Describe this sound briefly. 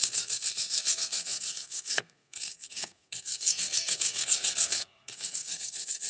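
Hand wire brush scrubbing a fresh MIG weld on a motorcycle's steel frame at the kickstand bracket, cleaning it up before paint.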